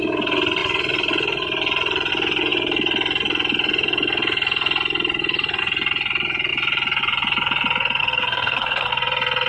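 Two-wheel hand tractor's single-cylinder diesel engine running steadily under load as the tractor plows a muddy rice paddy, with a regular low firing pulse that grows more distinct as it comes closer.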